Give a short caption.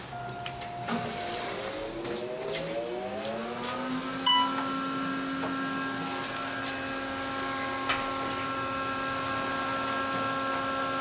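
Hydraulic elevator's pump motor starting up as the car goes up.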